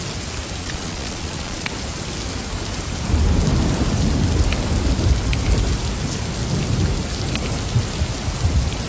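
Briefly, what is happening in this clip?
Steady rain with scattered sharp drop ticks.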